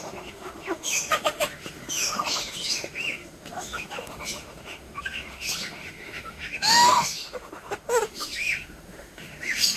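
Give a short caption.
A flock of free-range chickens and Muscovy ducks feeding together from a pan: a busy patter of pecking clicks and scrabbling, clucking and bursts of wing flapping.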